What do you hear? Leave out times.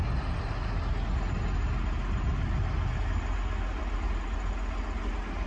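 Heavy diesel engine running steadily, a constant low rumble.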